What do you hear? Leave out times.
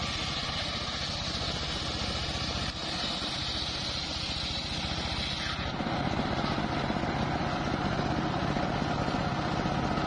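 Homemade table circular saw running steadily, its drive engine droning, while the large blade rips sengon (albizia) timber.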